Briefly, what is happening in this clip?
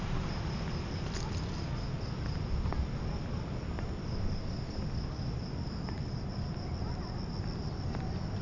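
Outdoor evening ambience of insects chirping.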